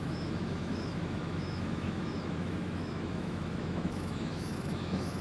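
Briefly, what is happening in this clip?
Nestling songbirds giving short, sharp begging calls now and then as they gape for food from a parent, over a steady, even chirping of insects.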